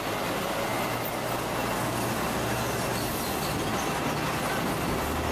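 Hong Kong double-decker electric tram running along its rails: a steady, loud rumble of wheels on track with a low hum beneath it.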